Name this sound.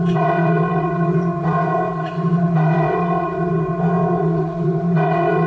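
church bell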